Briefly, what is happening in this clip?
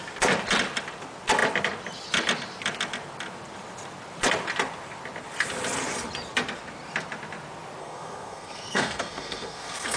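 Sliding glass door knocking and rattling in its frame as a baby grips and pulls on it: a string of sharp, irregular knocks and rattles, some in quick clusters.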